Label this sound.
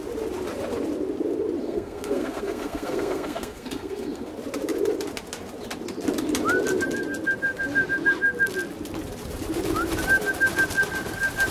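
pigeon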